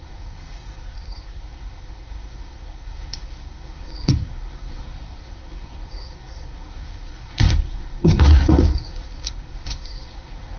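A car's clutch friction disc and pressure plate being handled and set down on a wooden surface. There is a single knock about four seconds in, then a louder cluster of knocks about three seconds later.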